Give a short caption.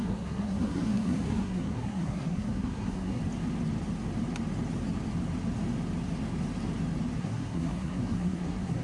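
An engine running steadily at an even speed, without revving up or down.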